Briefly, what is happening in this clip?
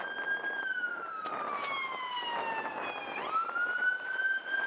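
UK emergency vehicle sirens.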